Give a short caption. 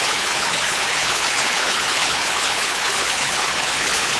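Steady rain falling and pattering on surfaces, an even unbroken hiss.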